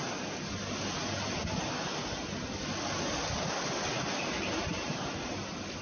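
Wind on the camera's microphone: a steady rushing hiss that swells and eases, with irregular low thumps and one sharper knock about a second in.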